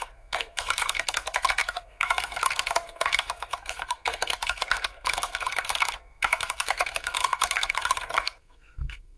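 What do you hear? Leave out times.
Mistel Barocco MD770 split mechanical keyboard with Cherry MX Brown tactile switches being typed on, a fast, dense run of key clacks.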